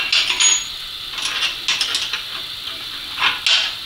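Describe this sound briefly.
Steel wrench and other hand tools clinking and clanking against steel as a threaded-rod foot is fitted and tightened under a machine base.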